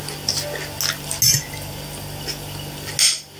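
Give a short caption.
Close-up eating sounds: chewing of bread and stewed cabbage with potato, heard as short, sharp mouth clicks.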